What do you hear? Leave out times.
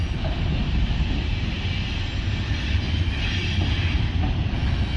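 Union Pacific westbound freight train rolling past, its cars' wheels clacking over the rail joints and squealing at times, over a continuous heavy rumble.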